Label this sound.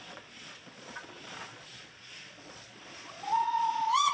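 steam locomotive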